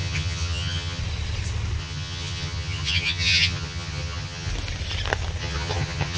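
Birds chirping: a few short high calls near the start and a brighter burst of calls about halfway through, over a steady low rumble.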